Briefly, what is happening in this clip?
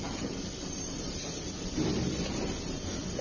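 YLM CNC pipe bending machine running through a bend cycle: a steady high hiss over a low machine rumble.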